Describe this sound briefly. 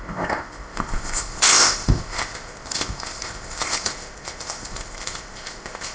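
Clear plastic trading-card holders being handled as a card is put into its case.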